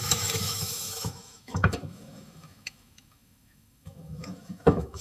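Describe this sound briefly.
Rustling and knocks of a round waffle maker being handled on a granite countertop.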